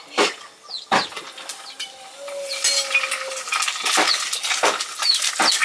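A metal spoon clinking and knocking against a frying pan several times, with small birds chirping in short high notes through the second half.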